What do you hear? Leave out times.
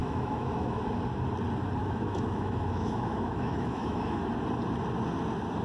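Steady low vehicle rumble with a soft hiss, heard inside a pickup truck's cab.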